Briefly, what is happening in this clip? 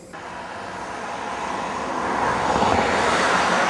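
A car passing on the street.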